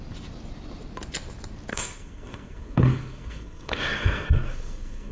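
Handling noise from a pocket bit screwdriver and a titanium folding knife: a few sharp small metal clicks, then a brief rub with a couple of soft knocks about four seconds in.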